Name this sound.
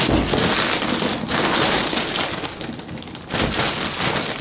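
wrapping paper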